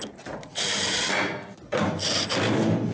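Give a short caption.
Cordless drill driving Phillips screws into the sheet-metal rear panel of an electric range, running in a series of short runs, one screw after another.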